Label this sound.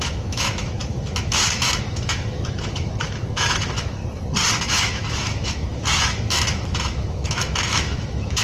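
trampoline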